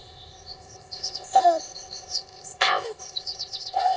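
Songbirds chirping and trilling in quick high runs, with a baby's short giggles and coos breaking in a few times.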